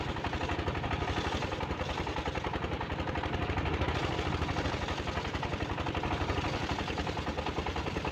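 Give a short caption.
Homemade engine-driven circular saw bench ripping a mahogany log lengthwise: the blade cuts steadily through the wood with a loud, unbroken rasping noise, the engine running underneath.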